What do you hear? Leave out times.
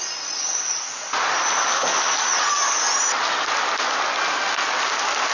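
Outdoor ambience of high, repeated chirping.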